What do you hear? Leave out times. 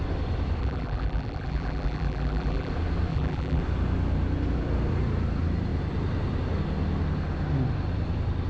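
Steady on-board riding noise from a Honda NC750X at low speed: a deep, constant rumble of wind on the bike-mounted microphone over the parallel-twin engine, with the hiss of tyres on a wet road.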